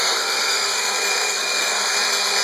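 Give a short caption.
Black & Decker model 45 3/4-inch Super Duty electric drill running continuously, boring a 1-inch auger bit into a thick oak slab. Its motor whine holds steady.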